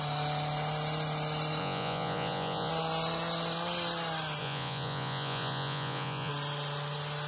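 An engine running steadily with a low, even hum, easing down to a slightly lower pitch about halfway through.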